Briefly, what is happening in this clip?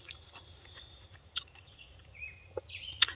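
A person chewing a bite of ripe strawberry, heard as soft, scattered wet mouth clicks.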